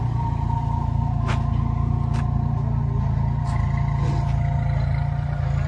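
Kubota B2441 compact tractor's three-cylinder diesel engine running steadily under load as it pulls a tined implement and a dragged plank across a field, with a few short clicks.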